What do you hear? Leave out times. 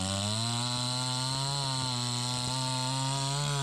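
DBL two-stroke petrol chainsaw at high revs, cutting into a tree trunk. Its pitch sags and recovers over and over as the chain bites into the wood under load.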